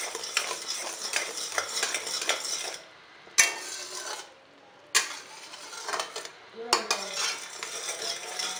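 A steel spoon scrapes and clinks against a kadhai as boiling jaggery syrup is stirred, with the syrup bubbling as it thickens. The stirring stops for about two seconds a little after two and a half seconds in, then starts again.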